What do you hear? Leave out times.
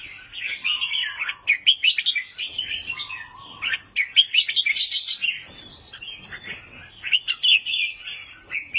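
Albino bulbul singing.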